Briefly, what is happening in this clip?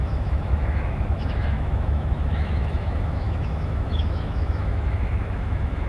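Outdoor ambience.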